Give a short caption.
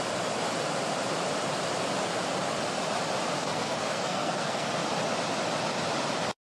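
Rushing water of a mountain creek cascading over rocks.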